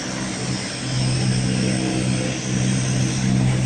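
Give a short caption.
Propeller aircraft engines droning steadily, swelling and fading a few times.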